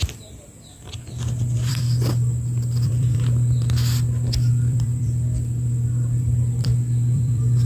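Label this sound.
pool pump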